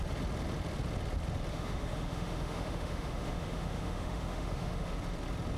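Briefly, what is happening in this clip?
Honda X-ADV 750's parallel-twin engine and transmission running steadily at road speed, picked up close by a microphone in the front fork tunnel, with wind and road noise. This is the transmission sound the owner is reporting to the Honda dealer.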